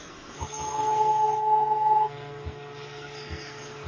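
Craft heat tool running briefly: a faint, steady motor hum lasting about a second and a half, starting about half a second in, with a few light knocks afterwards.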